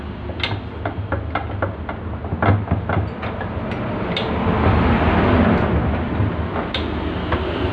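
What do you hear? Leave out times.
Irregular metallic clicks and knocks from steel parts being set and pressed in a bench vise while a bearing is pressed in, over a steady low hum.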